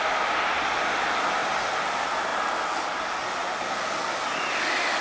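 Twin jet engines of a departing airliner at takeoff power as it climbs away, a steady rushing engine noise. Near the end it is overtaken by a sudden louder rush of noise.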